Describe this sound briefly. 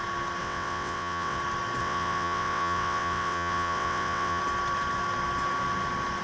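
Small blower fan of a HeaterMeter BBQ temperature controller running steadily in manual mode at raised speed, a steady high-pitched whine over a rush of air.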